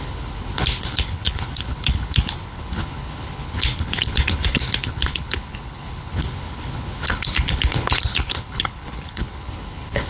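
Small glass lip oil bottle being opened and closed by hand, its screw cap and applicator wand clicking and tapping against the glass in three quick clusters of sharp clicks.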